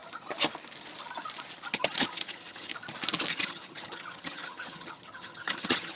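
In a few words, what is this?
plastic film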